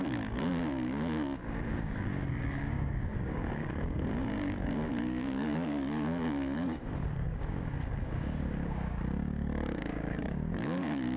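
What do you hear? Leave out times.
MX1 motocross bike engine revving hard, its pitch climbing and falling again and again as the rider races, heard loud from the rider's helmet camera.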